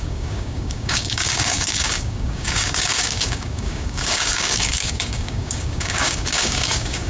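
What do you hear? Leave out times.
Tape being peeled and unwound from a cloth bag wrapped around a fire extinguisher's nozzle.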